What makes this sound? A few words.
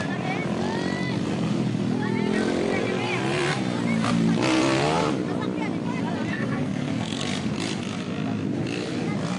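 motorcycle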